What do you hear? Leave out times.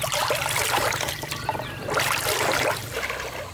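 Water sloshing and splashing as a person wades through a flooded field hand-picking snails, with sharp clattering knocks as the snails are dropped into a plastic basin.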